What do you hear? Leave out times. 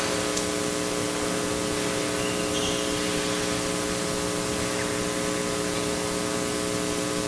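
Steady electrical hum, several fixed low tones over a light hiss.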